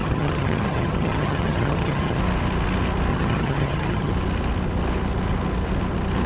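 Motorcycle running steadily at cruising speed, its low engine hum under loud, even wind and road noise from riding.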